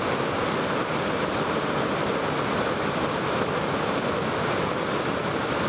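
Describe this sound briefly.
Steady roar of whitewater from a standing river wave, the river pouring over a whitewater-park feature at about 2100 cfs.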